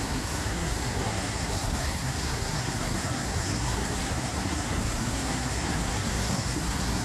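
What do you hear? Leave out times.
Steady rushing of a large waterfall plunging into its pool, an even, unbroken noise.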